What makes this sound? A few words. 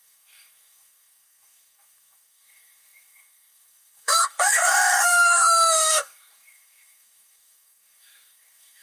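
rooster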